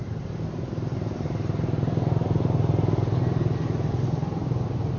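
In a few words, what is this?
vehicle engine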